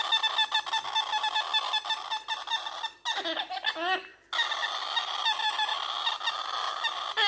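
Baby galah's fast, pulsing food-begging calls while being syringe-fed, breaking off briefly around the middle and coming back, with a louder call near the end.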